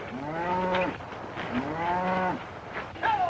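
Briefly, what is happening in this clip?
A herd of cattle bawling while being driven: about five long moos that rise and fall in pitch, one after another and partly overlapping.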